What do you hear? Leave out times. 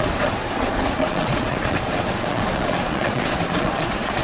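A cat's claws picking and scraping at a corrugated cardboard scratcher, making faint, irregular clicks and scratches.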